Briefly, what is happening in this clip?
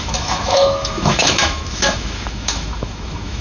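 Irregular clicks, taps and knocks of paper and a wire-bound document being handled against a wire-binding closing machine, a few with a brief ringing tone.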